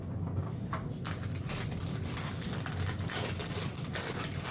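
Foil trading-card pack wrapper crinkling and crackling as it is torn open by hand, a run of rustles that starts about a second in and grows denser toward the end.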